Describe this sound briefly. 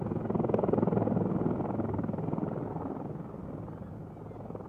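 Military helicopter lifting off.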